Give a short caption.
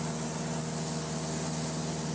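Piston engine and propeller of a high-wing light aircraft running steadily in cruise, heard from inside the cabin.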